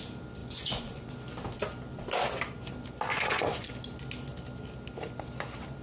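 Metal kitchen utensils and a container clinking and rattling in a string of short knocks, the loudest about two and three seconds in: a measuring spoon and jar handled to scoop shiitake mushroom powder.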